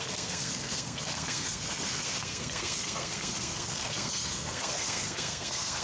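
Dry fallen leaves crunching and rustling underfoot in a dense run of short crackles, over steady wind noise on the microphone.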